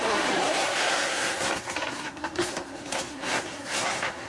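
Cardboard box being opened: cardboard flaps and lid scraping and rubbing against each other, loudest in the first second or so, followed by a series of light knocks and taps as the box and its contents are handled.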